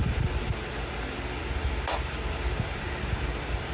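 Phone microphone picking up low handling rumble and fabric rustle as a long black dress is held up close, with a cluster of soft thumps in the first second and one sharp click about two seconds in.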